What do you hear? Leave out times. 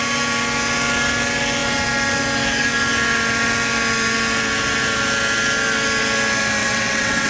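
Radio-controlled model helicopter engines running with a steady, high whine.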